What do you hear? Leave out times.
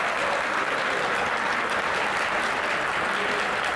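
Audience applauding a point awarded in a kendo match: dense clapping that slowly fades.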